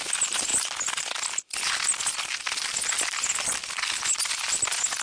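Dense crinkly rustling and crackling of sleeping pads, bags and fabric being handled on the tent floor, with a brief break about one and a half seconds in.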